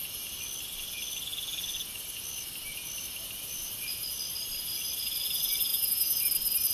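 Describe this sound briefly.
Night insects, crickets and the like, chirring steadily in high, pulsed trains that swell and fade.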